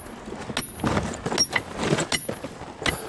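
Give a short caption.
Steady hammer blows on a steel tool being driven under a plaster-jacketed fossil block to break it free of the bedrock.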